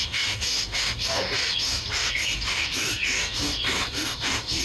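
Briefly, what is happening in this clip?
Kundalini breath of fire.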